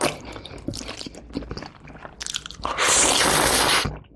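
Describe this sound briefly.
Close-miked eating of jajangmyeon.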